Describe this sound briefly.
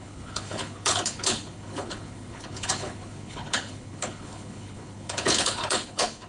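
Metal spanner clicking and clinking against the mower's handle nut and bolt while the plastic cam-lever handle is turned to tighten the clamp: a series of irregular sharp clicks, over a steady low hum.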